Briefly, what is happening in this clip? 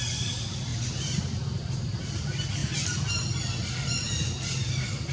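Short, high-pitched squeaking animal calls repeated in quick clusters, over a steady low hum.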